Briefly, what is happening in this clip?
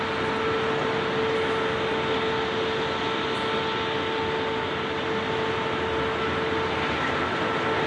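Heavy demolition machinery running steadily, a high-reach excavator at work, with a constant whine over a rough noise.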